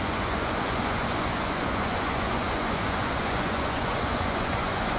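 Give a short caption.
Steady rain and wind through trees, an even hiss.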